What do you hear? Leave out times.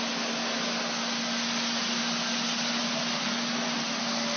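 Nilfisk BA531D walk-behind scrubber dryer running steadily: an even motor-and-suction hiss with a steady low hum underneath, swelling and easing only slightly.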